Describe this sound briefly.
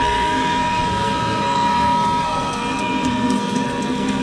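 Horror film score drone: several long held tones layered over a dense, low, churning texture, building tension.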